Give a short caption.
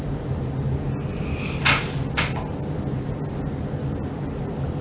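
Steady low hum of an airbrush air compressor running, with scattered small clicks and knocks of paint bottles being opened and handled.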